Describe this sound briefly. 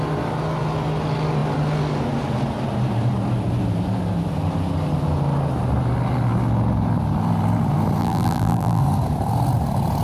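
Supercharged, alcohol-burning circuit race boat's engine running hard at speed.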